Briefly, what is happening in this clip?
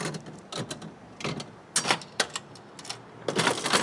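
Vintage 10-cent Golden Nugget one-armed bandit being played.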